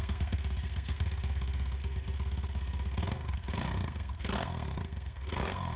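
Custom Honda CB motorcycle engine running loud through an aftermarket Jogja N2T exhaust, with a fast, pulsing idle. There are a few short throttle blips in the second half.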